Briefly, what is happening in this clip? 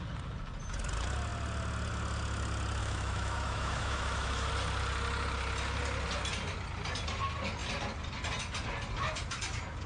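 Diesel tractor engines, a John Deere and a Mahindra Arjun, running hard under load as a trolley heaped with soil is pulled free of the mud.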